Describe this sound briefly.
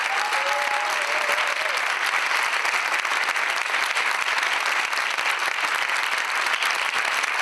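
Theatre audience applauding steadily and heavily.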